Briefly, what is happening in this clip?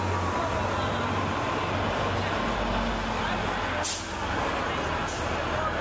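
Many people talking at once at a crowded party.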